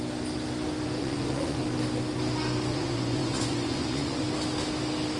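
Steady hum of a stationary air-conditioned passenger train idling: several constant tones over an even rumble.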